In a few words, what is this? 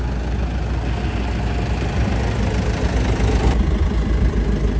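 van engine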